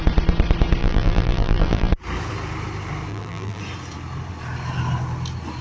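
A rapid volley of sharp bangs, about ten a second, like machine-gun fire, that cuts off suddenly about two seconds in. Then a dump truck's engine runs at low revs, much quieter, with outdoor background noise.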